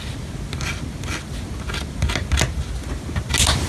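Light scraping and clicking of a small plastic scraper against a metal nail-stamping plate, ending in two sharp clicks close together about three and a half seconds in.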